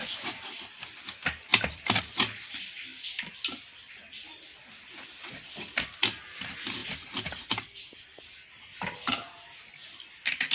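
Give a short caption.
Tilapia being scaled and cut against a metal blade over a stainless steel bowl: irregular sharp clicks and short scrapes of scales and skin on metal, with a denser run of scraping late on.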